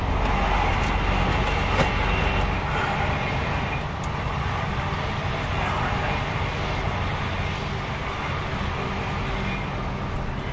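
Heavy truck's diesel engine running at a steady low speed, a continuous low drone under road and body noise, with a few light clicks.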